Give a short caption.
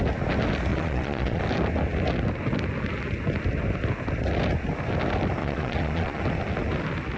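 Heavy wind buffeting on the microphone.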